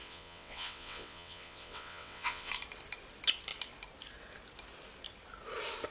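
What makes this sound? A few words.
utensils on bowl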